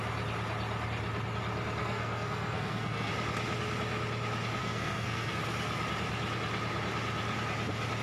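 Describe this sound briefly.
A small wooden fishing boat's inboard engine running steadily under way, with wind and waves against the hull.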